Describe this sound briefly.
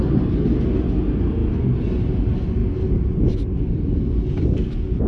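Wind rumbling on the action camera's microphone while riding a BMX-style bicycle at speed.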